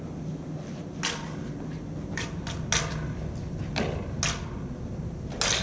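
Combat lightsaber blades clashing during a duel: a string of sharp, irregularly spaced clacks, with a quick flurry of several hits near the end, echoing off bare concrete walls.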